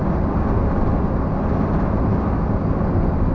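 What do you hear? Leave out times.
Steady rumble of tyre and engine noise heard inside the cab of a vehicle cruising along an asphalt road, with a low, even engine hum underneath.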